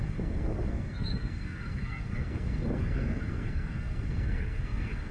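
A flock of birds calling, many short overlapping calls throughout, over a steady low rumble.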